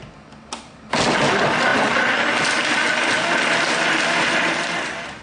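Countertop blender running at full speed for about four seconds, blending frozen banana, yam, nuts and milk into a smoothie, then winding down near the end. A couple of light clicks come just before the motor starts.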